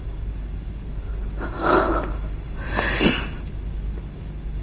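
A woman takes two short, audible breaths, about two and three seconds in, over a low steady hum.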